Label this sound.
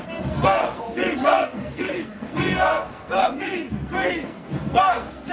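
group chant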